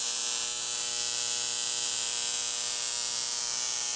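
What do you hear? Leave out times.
Spark gap of a Lodge syntonic Leyden jar oscillator firing continuously as the Leyden jars charge and discharge. It makes a steady, harsh electrical buzz with a mains-pitched hum under it, the sound of the transmitter oscillating and sending out radio waves.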